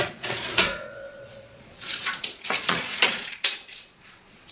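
Metal baking tray clattering and knocking against the oven rack as it is slid into the oven. A short metallic ring follows a loud knock about a second in, and more knocks and scrapes come over the next two seconds.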